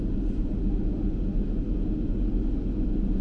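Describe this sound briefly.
Berlin S-Bahn electric train running with a steady low rumble.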